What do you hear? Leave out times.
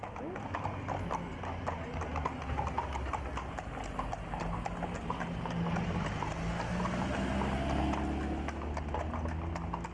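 Horse's hooves clip-clopping steadily on a paved road as it pulls a cart with spoked wheels, over a low steady rumble.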